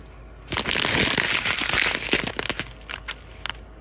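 Small clear plastic bag of square resin diamond-painting drills being handled and turned over, its thin plastic crinkling in a dense burst from about a second in for about two seconds, followed by a few light clicks.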